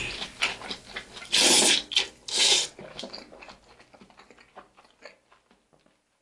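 Crisp crunching bites of food, several short crunches with the loudest two about two seconds and nearly three seconds in, then a few small clicks dying away to silence.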